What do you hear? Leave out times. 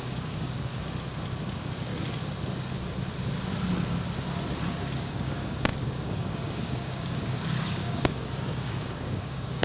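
Steady low drone of a motorbike engine and road noise while riding along a street, with wind on the microphone.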